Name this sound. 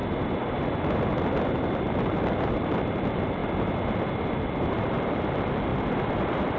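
model airplane motor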